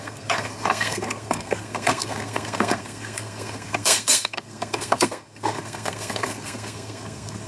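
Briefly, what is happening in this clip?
Plastic glovebox and dashboard trim being handled and fitted into the dash: scattered clicks, knocks and rustles.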